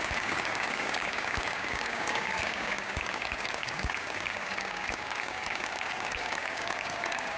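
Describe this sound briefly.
Large arena audience applauding steadily, a dense wash of clapping throughout, with a few short voices or calls rising faintly above it.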